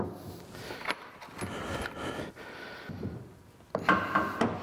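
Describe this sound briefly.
Irregular clunks, knocks and scraping of wood blocks and metal lathe parts being shifted by hand as the apron of a Monarch Model K lathe is raised into place under the saddle.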